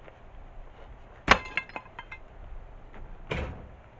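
A heavy stone block dropped onto stones with a sharp clack and a few small rattling clinks after it, then a second, duller knock near the end.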